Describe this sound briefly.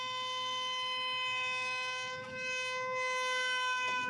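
A Pakistan Railways diesel locomotive hauling an express passenger train approaches with a low, rising rumble.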